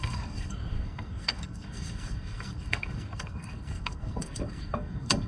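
A C-clamp is being worked back and forth against an old brake pad to press the pistons back into a 2001 Chevy Tahoe's two-piston front brake caliper. It gives irregular metallic clicks and creaks as the stiff old pistons go in slowly.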